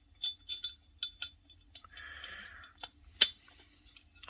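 A run of small metal clicks and light scraping as a pistol extractor is worked into its slot in the steel slide by hand, with one sharper click about three seconds in.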